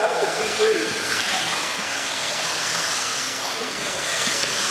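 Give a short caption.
Electric 1/10-scale RC buggies of the 17.5-turn brushless class racing on a dirt track: a steady hiss of motors and tyres on dirt, with an occasional brief rising whine. Indistinct voices come in at times.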